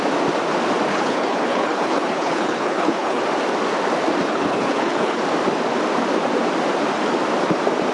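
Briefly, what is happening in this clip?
Steady rushing of running water, an even unbroken hiss at one level throughout.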